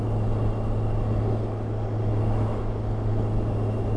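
Kawasaki Ninja 1000SX inline-four running at a steady cruise, a constant low drone mixed with wind and road rush on a helmet-mounted camera microphone.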